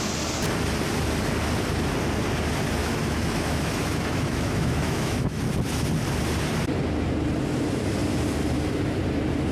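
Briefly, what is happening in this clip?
Wind buffeting the microphone over the steady rush of choppy sea and the ferry's bow wave breaking along the hull.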